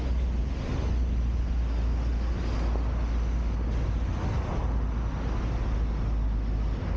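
A car driving slowly along a town street, heard through a camera mounted on its roof: a steady low rumble of wind on the microphone mixed with tyre and road noise.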